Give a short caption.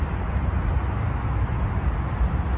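Steady outdoor background noise with a low rumble and no clear single event, typical of wind or distant traffic picked up by a phone microphone.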